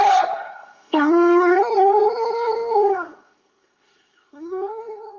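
Operatic singing with a wide vibrato breaks off about half a second in, and a white poodle answers by howling twice: a long, pitched howl that rises and then falls away, and a second, shorter one a second later.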